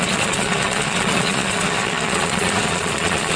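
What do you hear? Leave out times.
Kubota DC-70 Plus combine harvesters' diesel engines running steadily.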